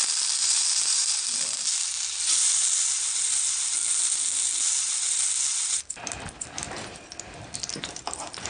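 Sushi-grade tuna fillet searing in olive oil in a very hot frying pan: a steady sizzle that cuts off suddenly about six seconds in, followed by quieter scattered taps.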